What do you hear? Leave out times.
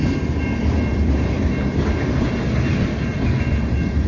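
Freight train of tank cars rolling past: a steady, loud rumble of steel wheels on rail, with a few thin, steady high ringing tones above it.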